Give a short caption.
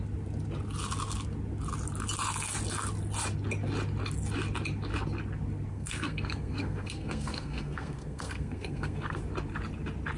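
Close-up mouth sounds of chewing a crunchy Korean corn dog with a fried panko crust: a run of many small crisp crunches.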